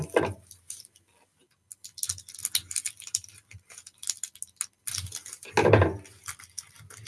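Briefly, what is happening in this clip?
Thin plastic envelope-window film crinkling and tearing as it is picked and peeled away from the paper.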